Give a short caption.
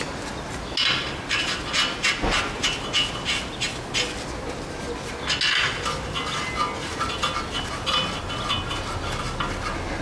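Metal clinks, taps and knocks of tools and suspension parts while the lower ball joint is started into the steering knuckle.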